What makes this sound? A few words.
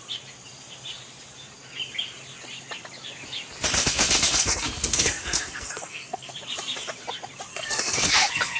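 chicken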